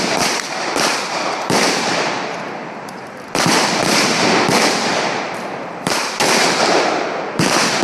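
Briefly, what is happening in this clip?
Gunfire on an outdoor range.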